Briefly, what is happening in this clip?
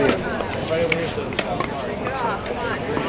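Voices of people talking around the court, with scattered sharp knocks and pops through it.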